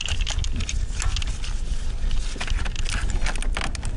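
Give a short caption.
Scattered light clicks and rustling from gloved hands moving among the hoses and wiring around the fuel filter of a diesel engine bay, over a low steady hum.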